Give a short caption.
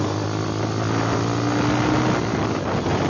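Underbone motorcycle engine running while being ridden, its pitch rising and falling repeatedly as it speeds up and eases off.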